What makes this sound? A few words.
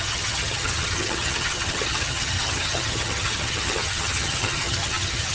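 creek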